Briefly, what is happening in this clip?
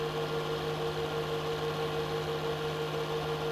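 Steady electrical hum and hiss with a constant mid-pitched tone, unchanging throughout: background noise of a silent 8mm film transfer, with no soundtrack of its own.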